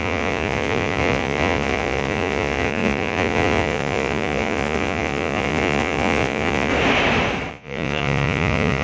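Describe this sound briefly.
Steady running noise inside an electric commuter train carriage, a dense rumble with a faint steady hum.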